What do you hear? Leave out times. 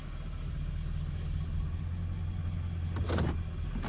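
Heavy diesel engine of a Tigercat 234B log loader running steadily with a low hum.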